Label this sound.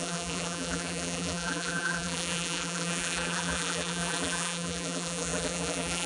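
vacuum cleaner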